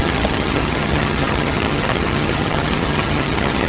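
Steady hiss and faint crackle of an old 16mm film soundtrack between narration lines, with a single small click about half a second in.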